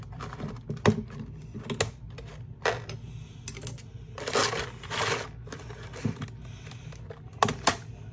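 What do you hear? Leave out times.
Hard plastic blister packaging being handled and cut open: a scattered string of sharp clicks and snaps.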